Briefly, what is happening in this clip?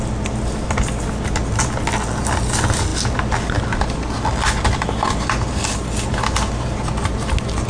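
Plastic blister and cardboard backing of a carded Hot Wheels car crinkling and tearing as the package is worked open by hand. Scattered sharp crackles and snaps run through it.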